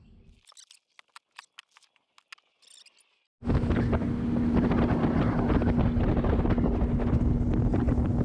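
Bass boat's outboard motor running at speed, a steady engine drone under heavy wind buffeting the microphone, cutting in suddenly about three seconds in. Before it there are a few faint clicks.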